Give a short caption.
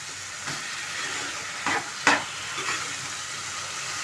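Spatula stirring and scraping greens and tomatoes in a sizzling non-stick kadai, with sharp clicks of the spatula against the pan.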